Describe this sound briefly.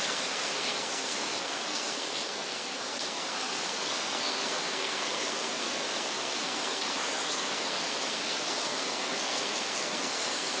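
Steady outdoor nature ambience: an even rushing hiss, with a few faint, short high chirps and ticks scattered through it.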